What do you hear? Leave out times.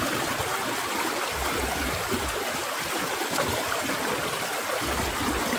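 Stream water running steadily.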